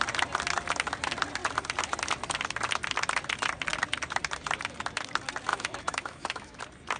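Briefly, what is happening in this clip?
Audience applauding: many hands clapping in a steady, dense patter.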